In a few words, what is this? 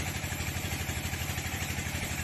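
band saw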